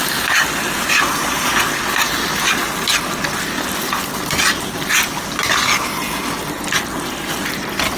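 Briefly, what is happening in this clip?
Ground beef with bell peppers and onions sizzling in a pan as a metal spoon stirs and scrapes it, with sharp clicks of the spoon against the pan.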